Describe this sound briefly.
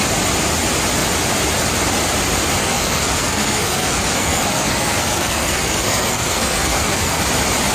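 White water rushing over the rocks of a forest stream's rapids and cascade: a steady, unbroken rush.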